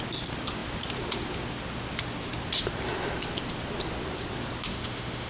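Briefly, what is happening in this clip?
Scattered small metallic clicks and light scraping, about half a dozen sharp clicks, from handling a brass lock cylinder as its keyed plug is worked out of the housing.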